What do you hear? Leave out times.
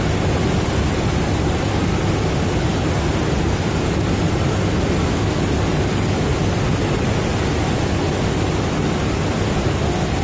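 Loud, steady rushing of a thin sheet of water pumped up the curved ramp of a surf simulator (a FlowRider-style standing wave), an even, unbroken sound of fast-flowing water.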